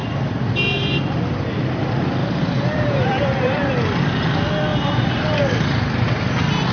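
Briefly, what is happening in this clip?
Busy street traffic at a roundabout: motorcycles and auto-rickshaws running past.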